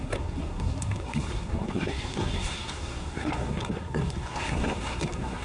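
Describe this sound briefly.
Steady wind noise on the microphone and choppy water slapping against a plastic fishing kayak's hull, with scattered short knocks and splashes.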